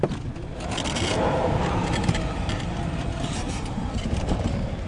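Golf cart tyres skidding and spinning on loose dirt in a power slide, throwing up a rooster tail of dust: a steady gritty scraping rush that starts about a second in.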